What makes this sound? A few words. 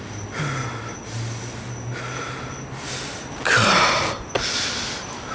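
breathing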